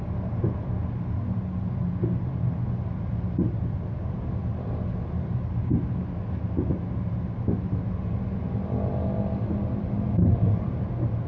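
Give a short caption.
Distant aerial firework shells bursting.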